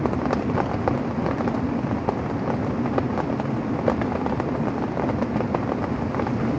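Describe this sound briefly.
Rain falling steadily on a tent, a dense hiss dotted with many separate drop hits.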